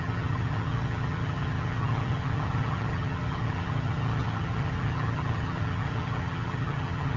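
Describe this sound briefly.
Aquarium pump humming steadily, a low mains-type hum with a faint hiss of moving water over it.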